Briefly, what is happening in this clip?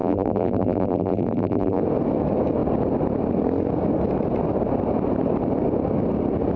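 Off-road trail motorcycle engine running steadily under way, mixed with wind noise on the camera's microphone.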